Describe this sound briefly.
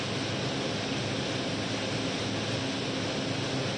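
Steady rushing rattle of river gravel streaming down through an unloading opening in a barge's hold, with a faint steady machine hum underneath.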